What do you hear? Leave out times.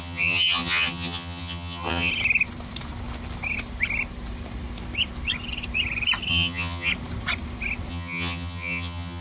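Young Muscovy ducklings giving short, high peeps, scattered and overlapping. A few sharp clicks.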